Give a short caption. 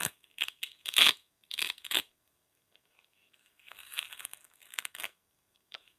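Hook-and-loop (Velcro) tape and patches being peeled apart by hand: many short rasping rips at an uneven pace.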